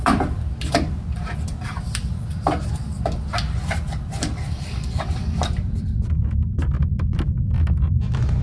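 Small sharp clicks and scrapes of black vinyl electrical tape being pulled off its roll and pressed over a wall light switch, over a low steady rumble.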